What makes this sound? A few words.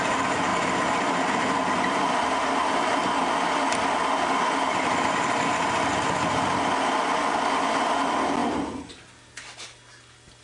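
lathe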